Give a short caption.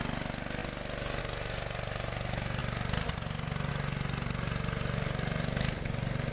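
Murray go-kart's small gas engine, just started, running steadily as the kart drives away.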